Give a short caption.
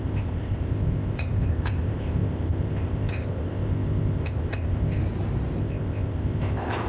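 Light metallic clinks of gym weights, scattered and sharp, over a steady low hum.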